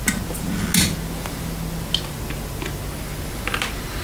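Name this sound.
knob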